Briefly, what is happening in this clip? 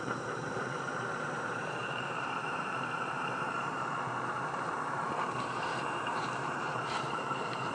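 16mm-scale live steam model of a Baldwin 8-12D Mogul running on the bench with its wheels turning free, its cylinders giving a steady, fast chuff with steam hiss. It is fed live steam from a stationary boiler during a bench test.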